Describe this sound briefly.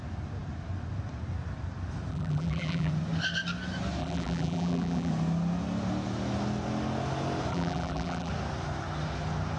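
Hemi V8 of a Dodge Ram Rumble Bee pickup launching down a drag strip beside another car.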